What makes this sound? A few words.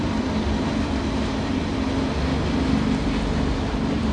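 boat engine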